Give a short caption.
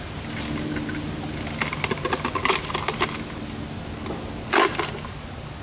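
Plastic cabinet of a small RCA satellite speaker cracking and snapping as it is pried apart by hand. A few scattered cracks come first.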